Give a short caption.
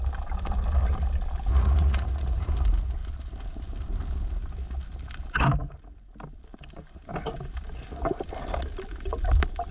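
Underwater water noise picked up by a camera mounted on a speargun: a steady low rumble as it moves through the water.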